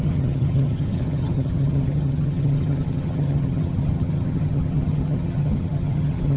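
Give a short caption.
Single-engine high-wing light aircraft's engine and propeller running at takeoff power, heard from inside the cabin, through the takeoff roll on grass and the climb-out: a loud, steady drone with a strong low hum.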